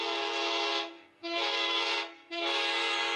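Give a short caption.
Diesel locomotive chime air horns sounding a series of blasts, long and short, with the horn's pitch dropping as one train passes. Rolling train noise runs between the blasts.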